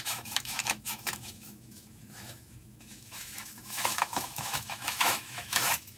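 Scissors snipping open a plastic mailer bag, then the packaging crinkling and rustling as the contents are pulled out in the second half.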